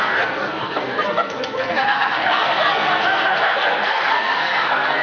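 Studio audience laughing, many voices at once, continuing without a break.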